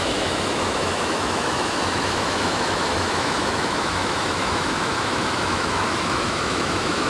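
Small waterfall cascading over rock ledges into a pool: a steady, close rush of falling water.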